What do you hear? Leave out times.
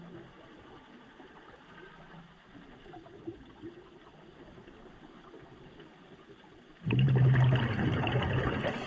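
Underwater sound with a low steady hiss.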